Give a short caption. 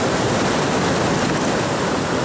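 Ocean surf washing over a rocky shoreline: a steady rushing wash of water.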